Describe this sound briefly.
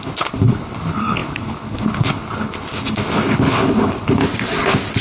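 Origami paper being folded and creased by hand: faint, intermittent crinkling and crackling as the flaps are pressed flat, in several short clusters with quieter pauses between.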